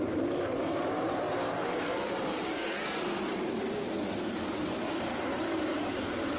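A pack of sprint car engines running together, several wavering engine notes on top of each other. The sound swells and brightens about three seconds in as cars pass close by.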